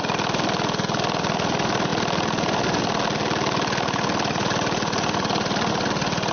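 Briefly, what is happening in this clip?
Motorcycle engine running steadily while riding.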